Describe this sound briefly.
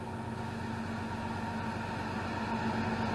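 Diesel freight locomotive approaching, its engine's steady drone growing louder.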